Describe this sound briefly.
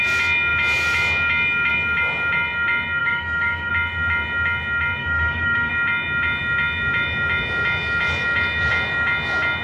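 A railroad grade-crossing bell rings continuously, its ringing tones the loudest sound. Under it is the steady rumble and rattle of a long freight train of autorack cars rolling past.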